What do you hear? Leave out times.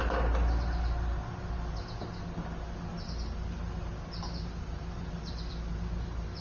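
Work noise at a lawn tractor's front wheel.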